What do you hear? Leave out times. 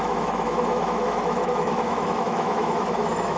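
Old Zanussi front-loading washing machine on its spin cycle, giving a steady hum as the cabinet vibrates; the cause of the humming and shaking is unknown to the owner.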